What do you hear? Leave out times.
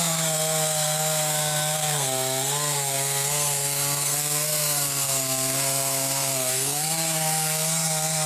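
Stihl MS 360 two-stroke chainsaw cutting lengthwise down a large tree trunk, its engine pitch dipping and recovering under load.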